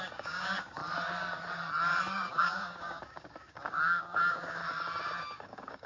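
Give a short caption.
A flock of domestic white geese honking over and over, many short calls overlapping one another.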